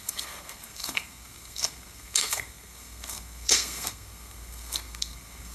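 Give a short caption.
Hands kneading, pressing and pulling a sticky blue glitter slime, low on activator, giving irregular wet clicks and pops as it squishes and pulls away from the fingers and board.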